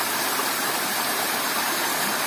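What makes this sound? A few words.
stream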